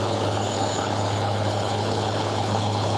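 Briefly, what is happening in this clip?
Allis-Chalmers D21 tractor's six-cylinder diesel engine running hard at a steady pitch under heavy load as it drags a weighted pulling sled.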